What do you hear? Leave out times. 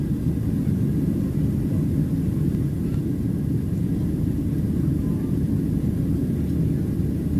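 Steady low rumble of a Boeing 737-700's CFM56-7B turbofan engines and rushing airflow heard inside the passenger cabin during the initial climb after takeoff.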